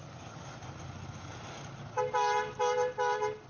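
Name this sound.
dump truck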